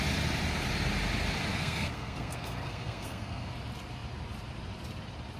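Steady street traffic noise, a hum with no distinct events, dropping in level about one and a half seconds in.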